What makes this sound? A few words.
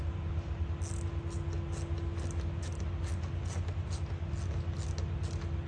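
battery terminal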